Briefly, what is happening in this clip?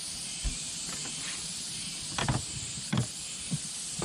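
A hard plastic storage case being handled, with scattered sharp clicks and knocks.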